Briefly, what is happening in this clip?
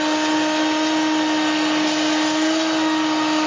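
Shop vacuum running, sucking up dirt and loose rust, with a steady motor whine over a rush of air.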